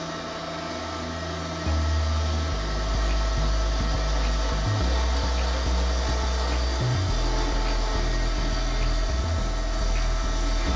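Wood lathe running, with a hand-held turning chisel cutting into the spinning wood of a spindle. The motor's steady hum sits under the rough sound of the tool on the wood, which grows louder about one and a half seconds in.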